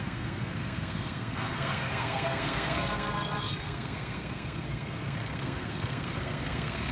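Steady traffic noise at a busy intersection, mostly scooter and motorbike engines with cars, as a low continuous rumble. A pitched tone rises out of the traffic for about two seconds, starting about one and a half seconds in.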